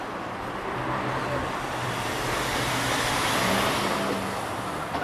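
A car passing close by: the tyre and engine noise swells to its loudest about three and a half seconds in, then fades, with a low engine hum under it.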